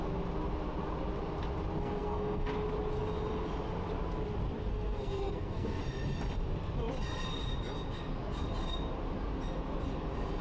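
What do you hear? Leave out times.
Derby Lightweight diesel railcar running along the line, heard from the cab.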